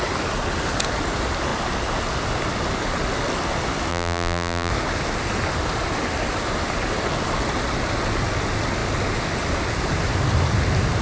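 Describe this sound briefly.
Shallow creek water running over rocks in a steady, even rush.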